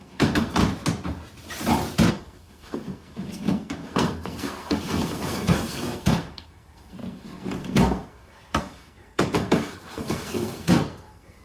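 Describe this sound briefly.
Plastic snake tubs being slid onto the shelves of a stainless-steel Freedom Breeder 1030 reptile rack, one after another: short sliding scrapes and sharp knocks of plastic on metal, a few of them loud.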